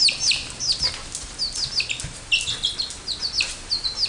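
A baby chick peeping: a quick, steady run of short, high peeps, each sliding downward, about three or four a second.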